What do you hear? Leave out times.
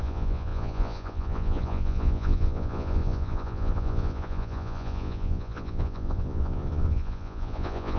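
Mountain bike ridden along a snowy woodland trail, heard through a handlebar-mounted camera: a steady low rumble of wind on the microphone and tyres rolling over snow and dirt, with occasional knocks and rattles from the bike.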